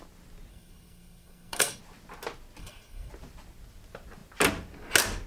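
Hotel room door with a keycard lock being opened and shut: a clunk about one and a half seconds in, then two sharper knocks of the handle and latch close together near the end, the last the loudest. A faint low hum stops at the first clunk.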